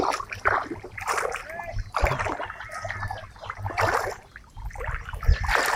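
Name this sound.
wading water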